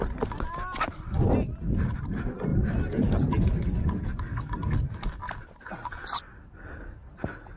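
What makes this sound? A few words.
wind noise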